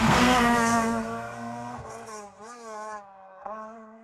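Rally car passing close at high revs. Its engine then fades as it drives away, the engine note rising and dropping several times.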